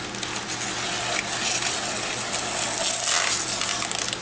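Blue painter's masking tape being peeled off a freshly PlastiDipped car grille and bumper and bunched up in the hands: continuous crinkling and rustling, with a few louder rips.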